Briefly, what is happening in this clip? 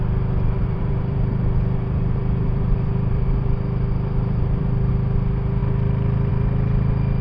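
Yamaha DragStar 400's air-cooled V-twin running steadily while riding at low speed in town.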